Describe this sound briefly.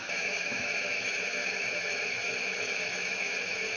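New toilet's fill valve refilling the tank after a flush: a steady hiss of running water.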